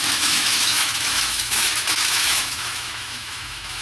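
Crumpled brown packing paper rustling and crinkling as hands dig through a cardboard box, then softer rustling as a black bag is lifted out.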